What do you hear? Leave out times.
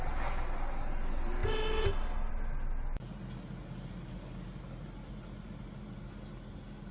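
Car traffic at a junction.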